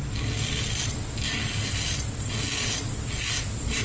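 Double-edge safety razor (Fatip Testina Gentile with a Voskhod blade) scraping through beard stubble in a series of short strokes, a faint rasp with each pass.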